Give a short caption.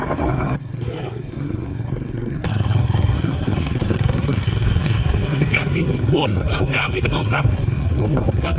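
Steady drone of a motor vehicle travelling along a road, engine and road noise.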